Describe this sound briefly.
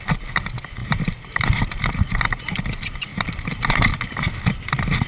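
Event horse's hooves thudding on grass turf at a cross-country gallop in a running rhythm.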